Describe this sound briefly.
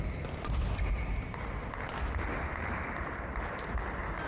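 Badminton rally in a large sports hall: repeated sharp racket strikes on the shuttlecock and players' footsteps thudding on the court, with faint voices in the background.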